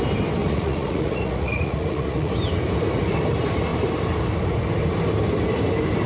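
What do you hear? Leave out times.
Passenger coaches of an express train rolling past close by: a steady rumble and clatter of steel wheels on the rails.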